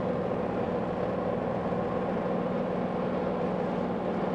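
Light airplane's engine and propeller droning steadily at constant pitch, heard inside the cockpit during flight.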